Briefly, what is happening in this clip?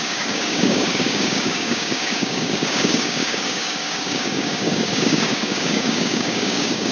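Sea waves washing against shore rocks, with wind rumbling on the microphone.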